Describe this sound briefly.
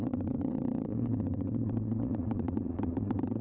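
Pit bike's single-cylinder four-stroke engine running under way close to the microphone, its note rising and falling with throttle and gear changes.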